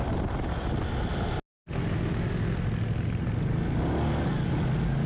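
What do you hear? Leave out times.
ATV engine running steadily while the quad is ridden, heard from the machine itself.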